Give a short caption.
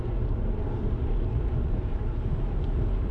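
Steady low wind rumble on a bike-mounted action camera's microphone while cycling.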